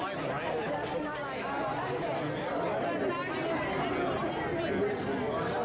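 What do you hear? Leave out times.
Crowd chatter: many people talking at once in a large room, a steady, loud babble of overlapping voices with no single voice standing out.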